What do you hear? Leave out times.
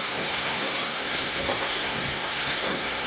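Steady hiss of steam from a standing GWR 5600 class 0-6-2T tank locomotive, No. 5619.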